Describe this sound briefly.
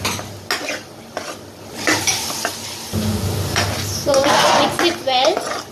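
Metal spatula stirring and scraping thick spinach paste and paneer cubes around a dark frying pan, with irregular scrapes and knocks against the pan and a sizzle from the paste cooking in oil.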